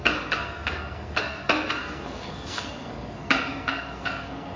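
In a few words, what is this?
whiteboard marker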